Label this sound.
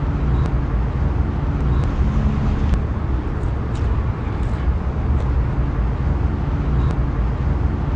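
traffic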